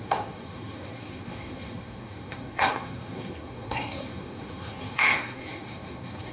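Drops of liquid falling into the water of a porcelain toilet bowl: about four sharp drips spread over several seconds, the loudest about five seconds in, echoing in a small bathroom.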